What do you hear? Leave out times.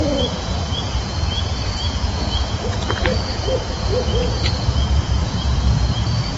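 Barred owl hooting faintly, in short runs of hoots.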